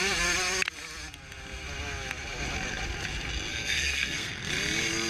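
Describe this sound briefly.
1982 Suzuki RM125X's single-cylinder two-stroke engine under race load.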